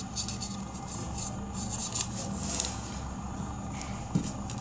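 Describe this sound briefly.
A square sheet of origami paper being folded by hand: faint rustling and crinkling with small crisp ticks as the creases are pressed flat.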